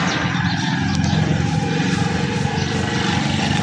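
A steady, low engine hum, running evenly without change.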